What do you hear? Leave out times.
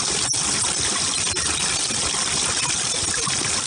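Small waterfall: thin streams of water trickling and splashing off a rock ledge into a stream, a steady even rush.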